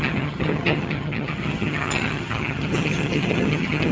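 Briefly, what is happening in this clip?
Shipyard work noise.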